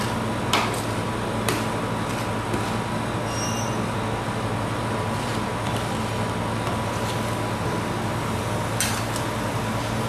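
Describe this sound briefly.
Metal spatulas scraping and tapping on a frosted ice-cream cold plate as Oreo ice cream is spread thin, with scattered sharp clicks over a steady low hum.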